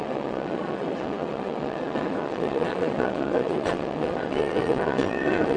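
Steady tyre and engine noise inside a BMW's cabin as it drives along.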